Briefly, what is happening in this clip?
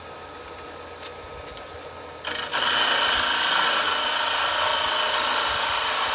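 Shopsmith lathe running.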